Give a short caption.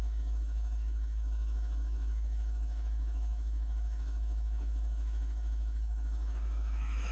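A steady low hum throughout.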